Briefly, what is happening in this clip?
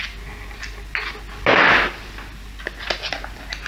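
A metal spoon tapping and scraping thick chocolate mousse off the head of a stick blender.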